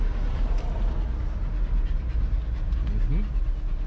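Steady low rumble of a Ford Fiesta's engine and tyres heard from inside the cabin as it drives slowly along an unpaved sandy road. A short "mm-hmm" comes near the end.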